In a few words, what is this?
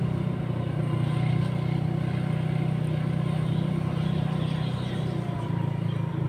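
motorcycle engine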